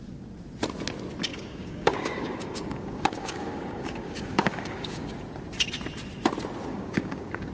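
Tennis ball struck back and forth by rackets in a baseline rally: a serve about half a second in, then a sharp pock roughly every second and a quarter, over the low hum of an indoor arena.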